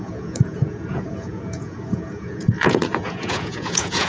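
Handling noise: a couple of soft thumps, then a sharp knock and click about two and a half seconds in, followed by faint crackling rustles.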